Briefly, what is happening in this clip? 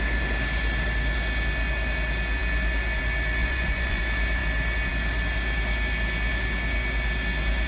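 CF-104D Starfighter's J79 turbojet running on the ground with a steady, loud high-pitched whine.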